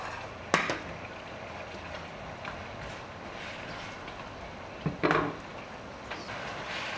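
Seafood sizzling in hot olive oil in a pan, with a few sharp knocks of a utensil against the pan as it is stirred, the loudest about half a second in and about five seconds in.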